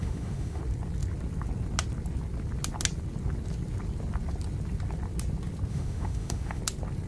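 Wood fire burning: irregular sharp crackles and pops from the logs over a low, steady rumble of the flames.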